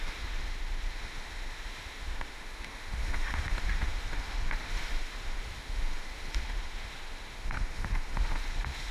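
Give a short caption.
River water sloshing and splashing around an inflatable kayak.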